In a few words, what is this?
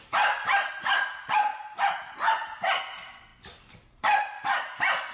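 dog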